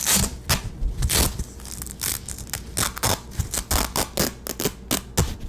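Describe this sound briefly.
Hook-and-loop (Velcro) straps being ripped apart over and over right against a microphone, giving loud tearing crackles.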